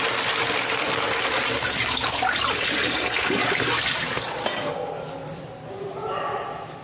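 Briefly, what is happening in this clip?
A stream of water running onto a colander of raw peanuts in their shells, washing them.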